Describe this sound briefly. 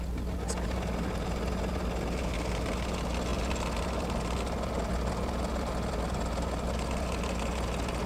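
Computerized embroidery machine stitching a tack-down line to hold the background fabric in the hoop.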